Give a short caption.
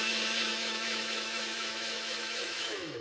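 Single-serve blender motor running at full speed, blending a liquid smoothie.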